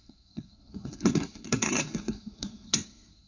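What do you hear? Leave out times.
Plastic LEGO bricks and Technic parts of a LEGO pistol clicking and clattering as it is handled and its mechanism is worked by hand: irregular sharp clicks coming in small clusters.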